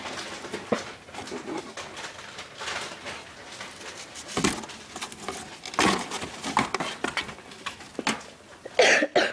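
Cats scrabbling at and inside a cardboard box: cardboard rustling and scratching broken by several sharp knocks as they bat and jump against it, with a louder, rough burst of two or three parts about nine seconds in.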